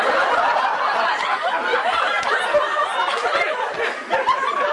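Audience laughing loudly, many voices at once. It breaks out suddenly and eases off near the end.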